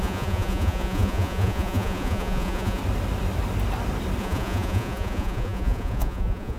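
Steady road and engine noise of a moving car heard from inside the cabin: a low rumble with an even hiss over it.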